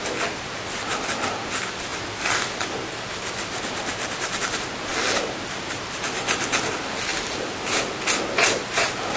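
Plastic fine-tooth comb scratching along the scalp in short, quick strokes, scraping loose dry scalp flakes. The strokes are faint and irregular, come in a quick run in the middle, and a few are louder near the end.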